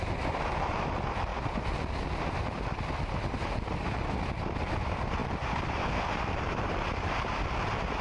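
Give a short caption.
Steady rush of wind on the microphone, with road and engine noise, from a touring motorcycle cruising at highway speed.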